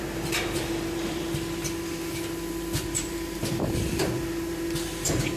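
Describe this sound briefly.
Given-bag doypack packing machine running.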